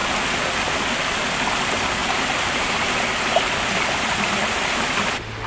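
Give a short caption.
Shallow stream water running over rocks and stones, a steady rushing.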